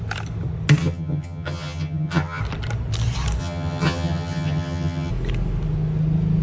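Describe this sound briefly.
Scattered clicks and knocks of a small plastic RC drift car and its pistol-grip transmitter being handled and opened, with a screwdriver on the transmitter's battery-cover screw.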